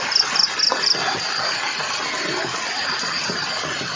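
Insect calling: a high pulsing chirp in the first half second, then a steady high buzz. Under it are faint scraping and small knocks of a hand tool working the soil.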